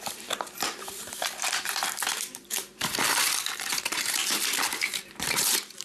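Trading-card box being opened by hand: cardboard lid lifted, then foil and plastic pack wrappers crinkled and torn in uneven bursts.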